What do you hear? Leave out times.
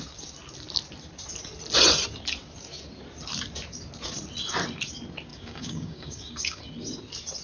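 Eating by hand from steel plates: chewing and fingers mixing rice with fish curry, heard as short scattered sounds with a few louder ones.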